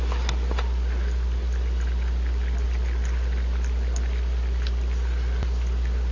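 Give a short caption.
A steady, loud low machine hum runs throughout.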